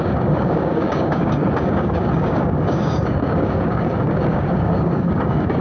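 Train running: a loud, steady rumble of wheels and carriage, with no breaks.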